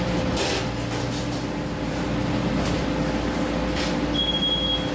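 Steady machinery hum with a low rumble and a constant drone. A sharp knock comes about half a second in, a few fainter clicks follow, and a brief high beep sounds near the end.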